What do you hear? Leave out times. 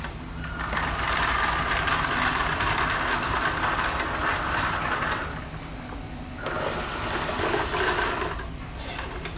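Bruder model tractor converted to radio control, its small electric drive motor and plastic gearbox whirring as it drives and pulls a seed-drill model.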